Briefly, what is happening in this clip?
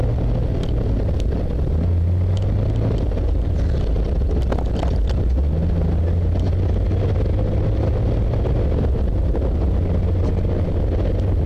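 Classic Jeep CJ7 engine and drivetrain running at a steady low drone while driving a dirt road, with wind buffeting the microphone.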